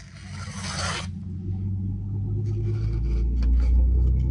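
Knife blade shaving a thin curl, a soft scraping hiss in about the first second. After it comes a low rumble that swells toward the end, louder than the shaving.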